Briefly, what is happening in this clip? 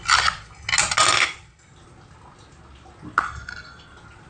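Irregular handling noises: scattered clicks, knocks and light clatter.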